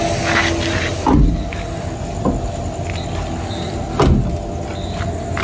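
Two heavy thumps about three seconds apart, with a few lighter knocks, over a steady low hum.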